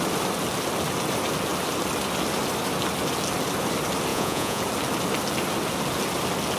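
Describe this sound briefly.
Steady, even hiss like falling rain, with faint scattered ticks.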